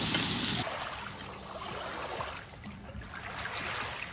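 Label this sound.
lapping water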